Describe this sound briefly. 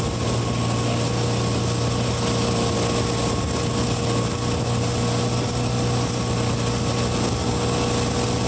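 Motorboat engine running steadily at speed while towing, with the rush of the churning wake behind the boat.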